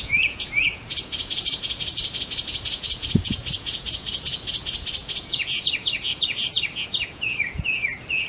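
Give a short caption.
Mockingbird singing a continuous string of varied phrases, each repeated several times before switching to the next.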